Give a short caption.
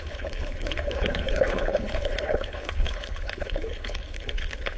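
Muffled underwater sound picked up by a submerged camera: a steady low rumble of moving water with many faint scattered clicks and crackles, and a few short gurgles.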